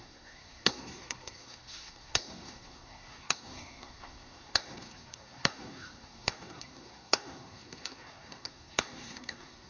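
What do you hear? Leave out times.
Hammer blows driving a hot-cut chisel through a red-hot steel chainsaw guide bar on an anvil.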